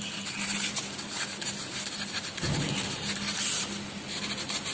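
Pen writing on paper, faint scratching strokes, over a low steady hum.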